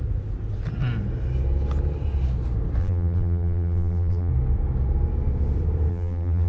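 A car driving slowly, its engine and tyres making a steady low rumble, with a few faint knocks.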